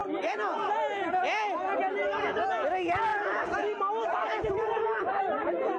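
A group of men talking and shouting over one another in a heated argument, many loud voices overlapping without a break.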